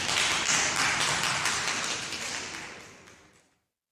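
Congregation applauding in a church, many overlapping claps with reverberation, the sound fading away to nothing about three and a half seconds in.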